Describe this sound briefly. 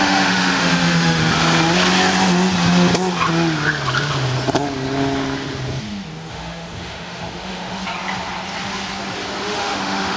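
Fiat Cinquecento rally car's small engine revving hard, its pitch climbing and dropping again and again as the driver accelerates, lifts and shifts through corners, with tyres squealing under hard cornering.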